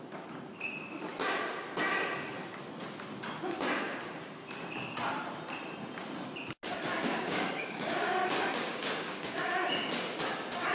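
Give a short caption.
Gloved punches landing on hanging heavy bags: a string of thuds at irregular spacing.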